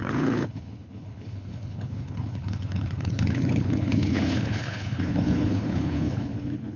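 Harley-Davidson Fat Boy V-twin motorcycle engine revving briefly, then running at low speed, growing louder through the middle.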